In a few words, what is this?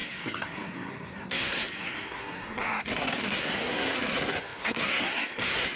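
machine gun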